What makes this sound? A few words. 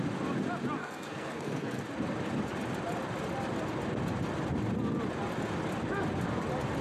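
outdoor ambience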